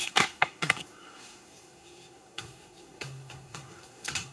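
Quick clicks and light knocks of a carbon fibre tube being handled and slid through plastic 3D-printed joiners and bushings, a cluster of them in the first second and a few softer ones later, with a faint low hum in the middle.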